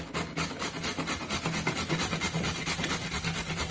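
A carrot rubbed up and down a metal box grater, a fast run of rasping strokes, about five or six a second.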